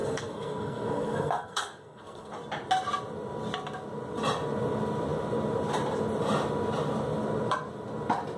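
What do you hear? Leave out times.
Scattered knocks and clatter of utensils and a plate on a stainless-steel kitchen counter.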